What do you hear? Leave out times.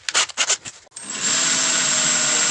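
Cordless drill running in short bursts.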